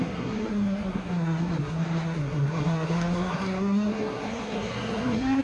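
Hyundai i20 WRC rally car's turbocharged 1.6-litre four-cylinder engine, loud inside the cockpit at speed. Its note falls over the first few seconds, climbs back again, then drops sharply just before the end.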